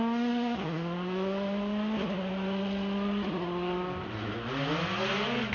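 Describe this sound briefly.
World Rally Cars of 2016, Hyundai i20 WRC and Volkswagen Polo R WRC, revving hard through their 1.6-litre turbocharged four-cylinder engines, in a string of separate passes. The engine note repeatedly climbs and drops with the gear changes and braking.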